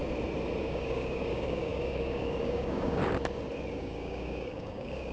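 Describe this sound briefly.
Engine of the road vehicle carrying the camera, running steadily at highway speed with wind and road noise.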